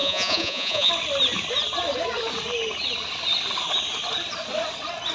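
Birds chirping over and over in short, high calls, with scattered short, lower-pitched calls mixed in.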